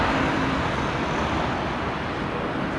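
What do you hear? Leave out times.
Twin-engine Airbus A320-family airliner landing and rolling out.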